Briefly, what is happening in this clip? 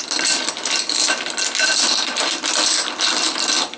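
Rune pieces being shaken and stirred in a bowl.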